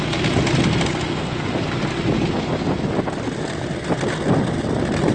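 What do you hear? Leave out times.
Riding along a rough dirt road in a moving vehicle.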